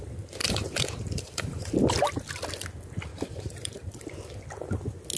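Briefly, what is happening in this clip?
Spinning fishing reel being cranked, its handle and gears giving irregular crunchy clicks and scrapes. The reel is acting up: the angler scolds it for misbehaving.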